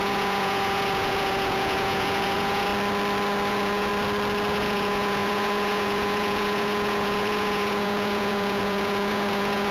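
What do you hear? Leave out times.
Glow-fuel engine of a Thunder Tiger Raptor RC helicopter running steadily in flight, heard very loud and close from a camera mounted on the helicopter.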